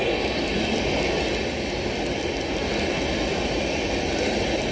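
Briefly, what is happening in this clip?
An express train passing at speed through a station, with a dense steady rumble from its wheels and coaches.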